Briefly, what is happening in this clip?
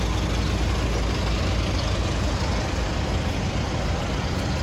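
A vehicle engine idling: a steady low rumble under an even outdoor hiss, with no distinct events.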